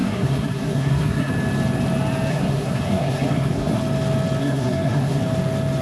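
Helicopter cabin noise during take-off: a loud, steady low drone from the rotor and engine, with a constant mid-pitched whine over it.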